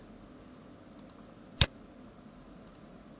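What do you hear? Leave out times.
Computer mouse clicking.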